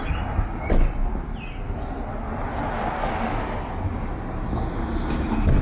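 City street ambience: a steady hum of traffic, broken by two sharp thumps, one about a second in and one near the end.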